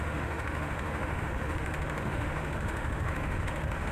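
Small inboard engine of a wooden fishing boat idling steadily, a low even running note.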